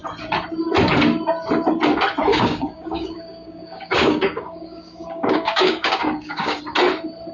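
JCB Eco Xpert backhoe loader's bucket scraping and breaking into hard shale, with repeated irregular crunches and clanks over a steady engine hum.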